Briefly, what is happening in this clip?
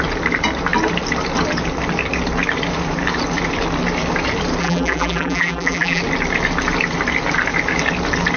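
Masala-coated fish slices shallow-frying in hot oil: steady sizzling with dense crackling.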